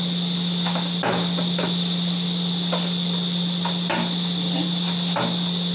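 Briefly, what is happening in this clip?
Hands kneading and pressing corn dumpling dough in a bowl.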